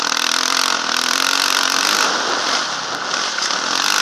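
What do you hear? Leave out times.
Yamaha dirt bike engine being ridden hard, revving up and easing off as the rider works the throttle over a dirt motocross track.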